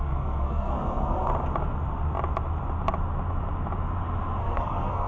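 Steady road and engine noise heard inside a moving car's cabin on the highway: a low rumble with tyre hiss. A few light clicks come through it.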